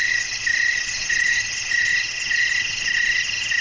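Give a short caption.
Night ambience of chirping crickets or frogs.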